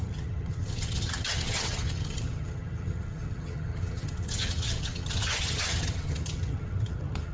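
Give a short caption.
2021 Panini Donruss Optic Football card pack wrappers torn open and crinkled by hand, in three short bursts.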